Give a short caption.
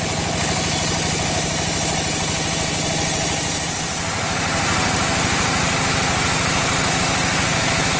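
Large band sawmill running steadily, its band blade cutting through a log.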